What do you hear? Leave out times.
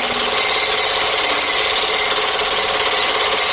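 Super 8 film projector running, a steady rapid mechanical clatter from its film transport that covers the film's soundtrack.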